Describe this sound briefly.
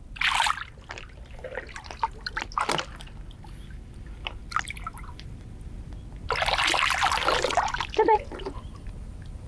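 Stream water splashing and sloshing in irregular bursts as a person wades and feels about in the shallows.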